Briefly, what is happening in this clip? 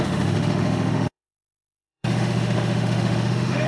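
Engines running and being revved in a string of short clips, their pitch swinging up and down several times.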